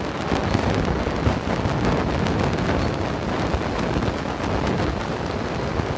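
Wind buffeting the microphone, a steady low rumble without a break.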